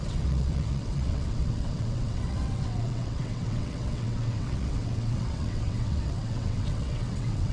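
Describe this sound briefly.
Steady low hum of commercial laundromat washers and dryers running.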